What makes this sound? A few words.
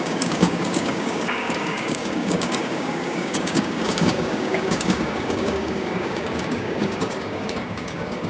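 model train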